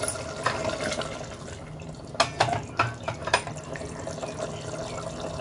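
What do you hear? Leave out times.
Thick mutton curry being stirred in an open aluminium pressure cooker: wet, liquid stirring sounds.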